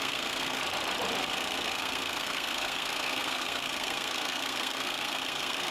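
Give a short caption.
Steady, unchanging mechanical running noise with a strong hiss, with no starts, stops or changes.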